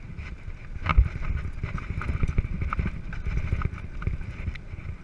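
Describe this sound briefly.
Mountain bike rolling over a rough dirt trail: a steady rumble of tyres and frame with frequent sharp knocks and rattles from bumps.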